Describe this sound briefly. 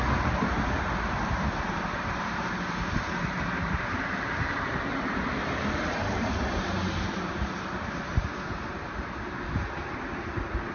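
Steady road traffic noise of cars going by, with no distinct horn or engine note.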